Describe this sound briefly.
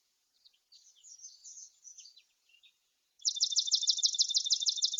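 Small songbirds singing in a marsh: short high chirping phrases.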